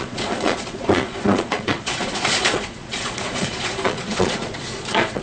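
Someone rummaging through paint tubes and art supplies: irregular small clicks, knocks and rustles, with one sharper knock near the end.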